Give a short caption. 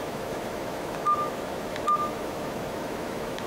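Nokia 3310 (2017) keypad tones: a short, quiet beep at one pitch with each press of the navigation keys, each with a light click of the key.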